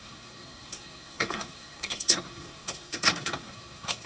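Irregular small metallic clicks and taps from brass pipe fittings being handled and screwed together by hand on a steel machine vise, starting about a second in.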